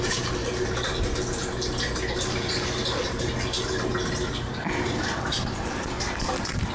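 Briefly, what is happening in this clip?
A steady low hum with a few scattered light clicks and knocks.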